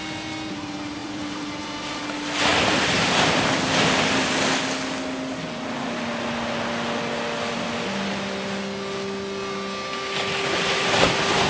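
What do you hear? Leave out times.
Sea waves breaking and washing up a sloped concrete seawall, with a steady hiss of surf between three louder surges.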